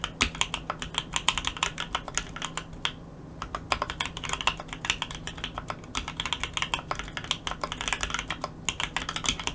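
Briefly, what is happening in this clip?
Continuous typing on a Meridian custom mechanical keyboard with lubed JWK H1 linear switches, an FR4 plate in a top mount and GMK ABS keycaps: a dense run of keystroke clacks with a few brief pauses.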